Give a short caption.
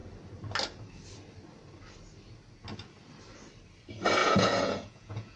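A spoon knocking and scraping against a bowl of soup: a few soft taps.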